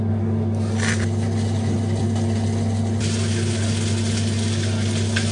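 A few knife strokes on a plastic chopping board, then a spoon stirring oil into chopped tomatoes in a glass bowl from about three and a half seconds in, with a wet hiss and a couple of light clinks of the spoon on the glass. A steady low hum runs underneath.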